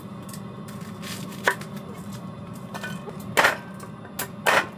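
Chef's knife chopping an onion on an end-grain wooden cutting board: a few separate, unevenly spaced strokes of the blade against the wood, the loudest two in the second half.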